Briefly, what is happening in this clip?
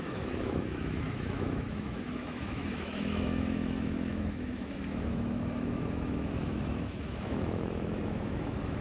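Street traffic heard from a moving bicycle: motorcycle engines running nearby, their pitch shifting as they speed up and ease off, over a constant low rumble of wind and road noise.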